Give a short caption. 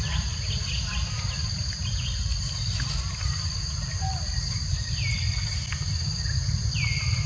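Steady drone of forest insects.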